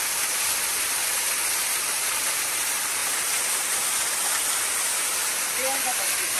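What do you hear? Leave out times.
A small waterfall splashing into a rock pool.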